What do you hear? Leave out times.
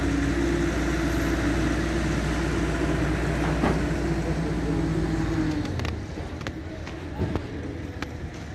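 A heavy vehicle's engine running steadily at idle.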